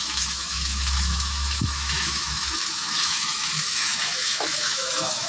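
Stuffed brinjals sizzling steadily in oil in a cast-iron pan, with a few light knocks as a wooden spatula turns them.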